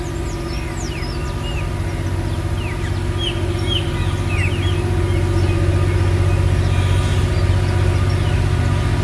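Diesel locomotive engine running steadily under load as the train approaches, its low hum slowly growing louder. Small birds chirp over it during the first few seconds.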